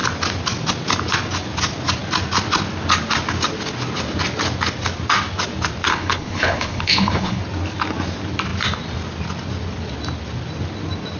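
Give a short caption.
Small metal parts of a Ventisol fan motor clicking and clinking as it is handled and put back together, with washers set on the rotor shaft and the rotor pushed into the housing against its bearing.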